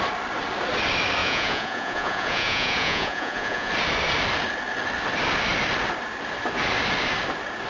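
Steam locomotive exhaust beats, slow and regular at roughly one heavy chuff a second, with a faint steady high tone underneath.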